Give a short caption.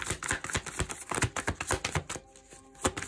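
A deck of tarot cards being shuffled by hand: quick, irregular clicks and snaps in two spells.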